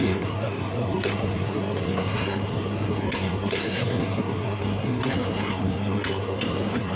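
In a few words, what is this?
spoon on pan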